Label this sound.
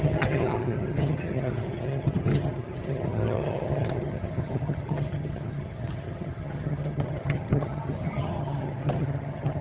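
football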